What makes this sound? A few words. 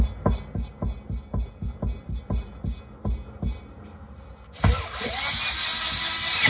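cordless drill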